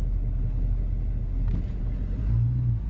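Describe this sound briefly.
1936 Chevrolet half-ton truck's engine running on the road, heard from inside the cab with road noise.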